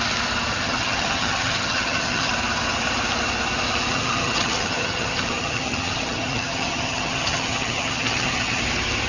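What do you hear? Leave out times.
Jeep Wrangler JL Unlimited's 3.6-litre V6 idling steadily, an even low hum, with a few faint ticks.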